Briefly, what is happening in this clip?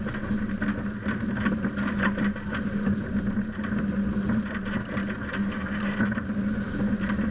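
Water rushing and splashing along the hull of a Windraider Rave hydrofoil trimaran under sail, with wind buffeting the boat-mounted camera.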